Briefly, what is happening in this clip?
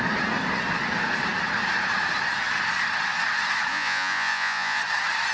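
A huge flock of snow geese honking all at once.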